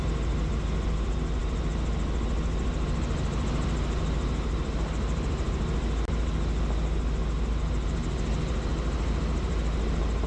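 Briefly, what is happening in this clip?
Helicopter engine and rotor running steadily, a loud, even rumble with a constant low hum.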